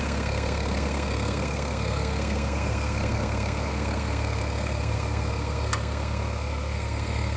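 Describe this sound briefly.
Farmtrac 45 three-cylinder diesel tractor engine running steadily under load in low gear while pulling a 16-disc harrow through tilled soil.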